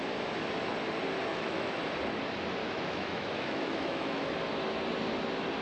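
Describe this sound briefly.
Steady traffic noise from cars idling and creeping along airport curbside drop-off lanes: a constant wash of engine and tyre noise with a faint steady hum, no single event standing out.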